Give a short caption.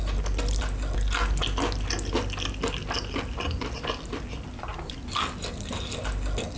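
Slurping of spicy fire noodles topped with corn cheese, with wet chewing and small mouth clicks in between.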